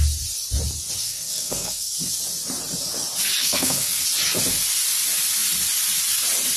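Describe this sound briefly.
Household handling noise: a few dull thumps of things being put down.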